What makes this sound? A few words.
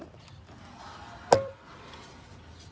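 sanding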